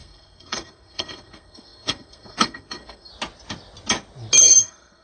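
Ratcheting 12 mm spanner clicking in sharp single ticks about every half second as it spins off a rear brake caliper bolt. Near the end comes one metallic clink that rings briefly.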